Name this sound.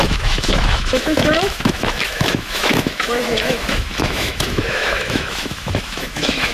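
footsteps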